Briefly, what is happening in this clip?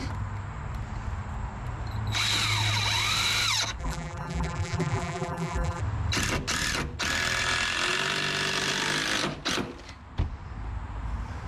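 Power drill driving screws into wood framing in three runs.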